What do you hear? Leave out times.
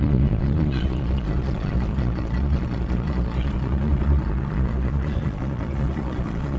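Low, steady rumble of a small boat's motor running at idle.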